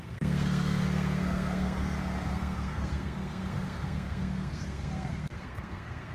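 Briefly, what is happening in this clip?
Outdoor background noise: a steady low rumble of distant traffic with a few faint bird chirps.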